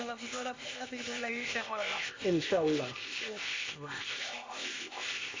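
A hand rubbing a wet mud coating over the outside of a large aluminium cooking pot in repeated strokes, with gliding squeaky tones.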